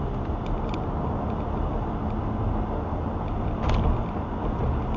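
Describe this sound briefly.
Steady road and engine noise inside a moving car.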